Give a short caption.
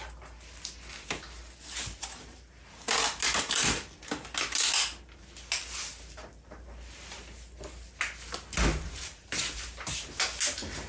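Handling sounds of kitchen work: a string of knocks and clicks.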